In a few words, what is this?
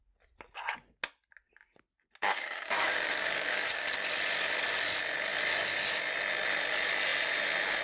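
angle grinder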